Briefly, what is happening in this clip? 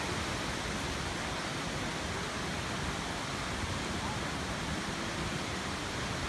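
Steady, even rush of a high waterfall whose water drops from a cliff onto the rocks below.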